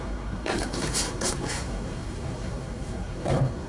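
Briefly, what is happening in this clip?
Spoon knocking and scraping against a plastic jar and a saucepan as rolled oats are spooned into the pot and stirred: a string of scattered clicks and knocks.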